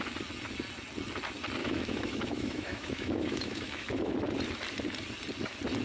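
Bicycle ridden over a bumpy dirt trail: the tyres rolling on soil and the bike rattling and clicking unevenly over the bumps.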